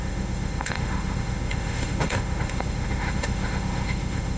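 A steel tape measure and loose ploughed soil handled close up: scattered small clicks and crumbling, with a sharp click about half a second in and a louder one about two seconds in, over a low steady hum.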